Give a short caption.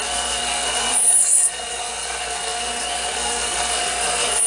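Metal lathe running with a steady motor whine while a drill bit in the tailstock chuck cuts into a spinning cast-iron workpiece with a grinding rasp.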